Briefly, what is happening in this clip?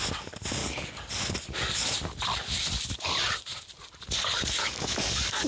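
A puppy digging and scrabbling in snow and tugging and chewing a branch: crunching, scraping strokes of snow and wood, with a few short dog whimpers.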